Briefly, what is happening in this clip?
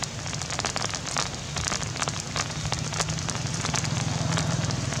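Steady rain falling, an even hiss dense with small ticks of drops.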